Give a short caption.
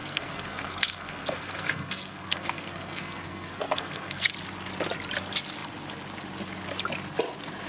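Flat metal spatula stirring and scraping a big metal pot of crabs in wet masala, moistened with sprinkled water so the crabs cook through. Irregular sharp scrapes and clinks sound over a steady watery background.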